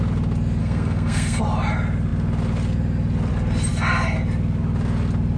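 A semi truck's idling engine drones in a low, steady hum. Over it come two short, breathy exhalations, about one and a half seconds in and again at about four seconds, from a woman exerting herself during bodyweight squats.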